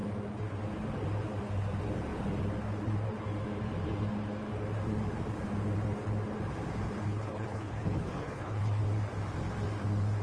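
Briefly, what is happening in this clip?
A Grasshopper zero-turn riding mower's engine running steadily at working speed with the blades engaged, cutting tall grass. A deep, even engine hum sits under the rush of the cutting deck, with only small rises and dips in level.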